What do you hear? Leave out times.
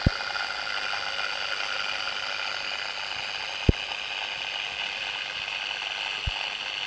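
Steady mechanical whirring hiss.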